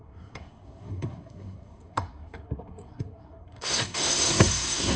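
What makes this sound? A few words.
power drill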